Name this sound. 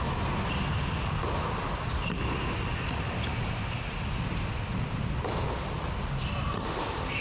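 tennis ball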